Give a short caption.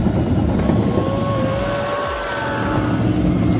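Diesel engine of a John Deere tracked grapple skidder running under load.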